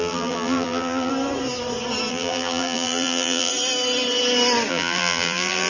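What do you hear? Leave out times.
Radio-controlled powerboat running at speed across the water, a steady motor note that wavers slightly.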